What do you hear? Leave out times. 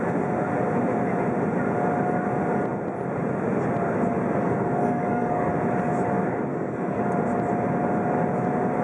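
Cabin noise inside an Embraer E190 airliner descending towards landing: the steady rush of air and drone of its twin GE CF34-10E turbofan engines.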